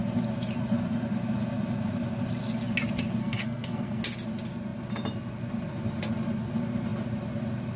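Steady low mechanical hum of kitchen background noise, with a few short sharp clinks of kitchenware near the middle as seasonings go into a stainless steel pot of chicken pieces.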